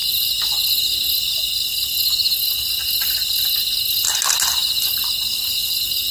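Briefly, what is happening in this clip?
Steady chorus of crickets and other night insects, a high, finely pulsing trill.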